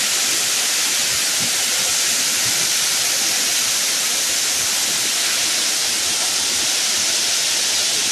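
Steady rushing roar of a tall waterfall, the water plunging off a rock overhang and crashing onto boulders below.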